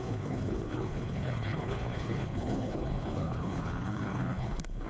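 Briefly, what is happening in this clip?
KTM two-stroke dirt bike engine heard from on board, revving up and down repeatedly as the rider works the throttle through the race course, over a steady rumble of wheels and wind.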